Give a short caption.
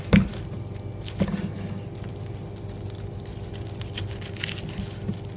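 A knife slicing through a cooked chuck roast on a wooden cutting board.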